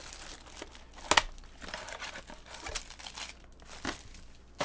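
Crinkling of Bowman Chrome baseball card pack wrappers and plastic wrap being handled, with several sharp crackles, the loudest about one and a half seconds in.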